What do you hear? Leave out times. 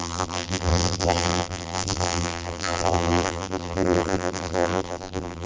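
Powdery frozen ice crunching close to a clip-on microphone as it is bitten and chewed: a dense run of sharp cracks and crunches.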